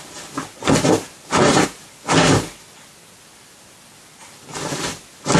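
Short bursts of rustling noise close to the microphone, three in quick succession, then a pause, then two more near the end, as a person moves right next to the phone.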